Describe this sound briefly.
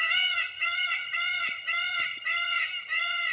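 Indian peafowl calling: one longer call.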